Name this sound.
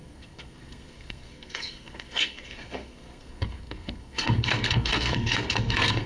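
coop door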